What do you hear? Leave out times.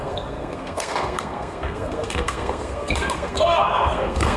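Busy badminton hall: many short sharp racket hits on shuttlecocks and footfalls on the court floor from play on several courts, with voices carrying through the large echoing hall.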